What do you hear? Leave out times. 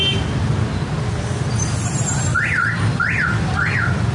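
Busy city street traffic with a steady rumble and several short vehicle horn toots.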